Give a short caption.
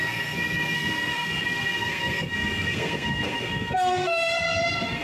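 Freight train of Sgns container flat wagons rolling past, with wheel rumble, clicking over rail joints and a steady wheel whine.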